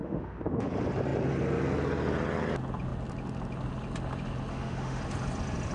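Tow vehicle's engine running steadily at low speed with tyre and road noise, heard inside the cab; the sound changes abruptly twice, about a half and two and a half seconds in.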